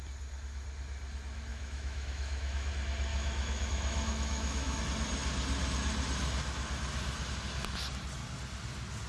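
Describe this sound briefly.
M62M diesel locomotive passing close by.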